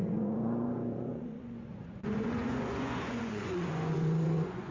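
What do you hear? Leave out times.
Cars accelerating hard past one after another, their engines revving up and dropping in pitch at each gear change; the first is a C7 Corvette convertible's V8.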